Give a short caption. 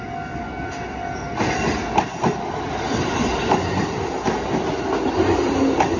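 A Kotoden Kotohira Line electric train running past over a level crossing, its wheels clacking over the rail joints.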